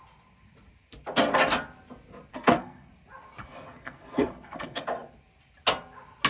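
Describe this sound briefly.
Irregular clunks and knocks of a maple log and a steel cant hook against the steel bed and log clamps of a Wood-Mizer LT band sawmill as the log is turned and set for the next cut.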